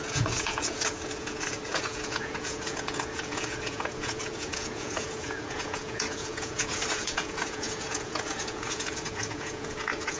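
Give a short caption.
Sheet of origami paper being folded and pinched by hand: scattered short crinkles, creases and rustles at irregular intervals, over a faint steady hum.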